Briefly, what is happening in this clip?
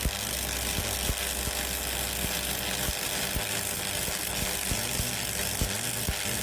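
Stick (shielded metal arc) welding on steel: the arc crackles and hisses steadily with sharp irregular pops, over a low steady hum.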